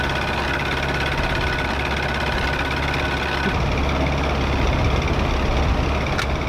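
Boat's outboard motor running steadily under way, with a steady low hum and the noise of wind and water around the moving hull. A single short click sounds just before the end.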